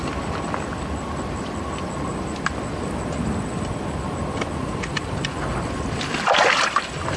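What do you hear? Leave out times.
Hands digging and scooping through wet mud, squelching in several separate bouts.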